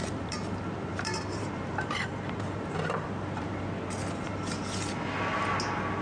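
Metal spoon clinking and scraping against a stainless steel mixing bowl in irregular strokes while tossing glass noodle salad.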